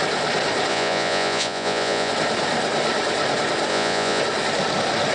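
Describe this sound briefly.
Fairmont MT14 rail speeder running along the track, its engine, chain drive and wheels making a steady clatter with a ker-chunky noise from the rear axle, which is cracking through and failing.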